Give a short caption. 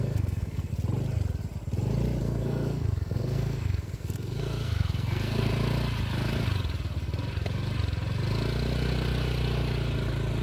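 Small motorcycle engine running while riding, its note rising and falling.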